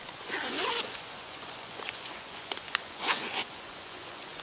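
Zipper on a camouflage nylon backpack being pulled, twice, with small clicks of handling in between.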